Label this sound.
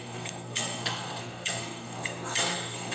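gym equipment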